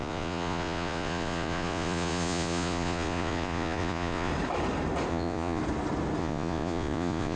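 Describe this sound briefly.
M9-class diesel locomotive running slowly past and underneath.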